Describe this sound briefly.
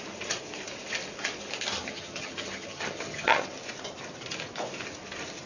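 Paper banknotes being counted by hand: a fast, irregular run of crisp flicks and rustles as notes are peeled off wads of Turkish lira.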